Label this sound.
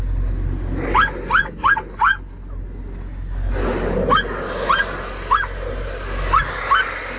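dog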